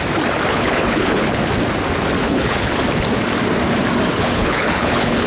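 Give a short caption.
Steady rush of wind on the microphone over surf and choppy water. An outboard center-console boat runs through the inlet chop, with no distinct engine note heard above the water and wind.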